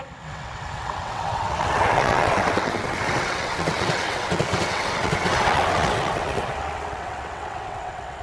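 ScotRail High Speed Train (InterCity 125) giving two short horn blasts, then passing at speed: the noise of the train builds, peaks midway and fades as it runs away.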